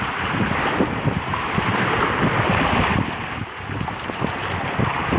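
Small waves washing and breaking on a pebbly lake shore, with a basset hound splashing as it wades through the shallows. Wind buffets the microphone in irregular low gusts.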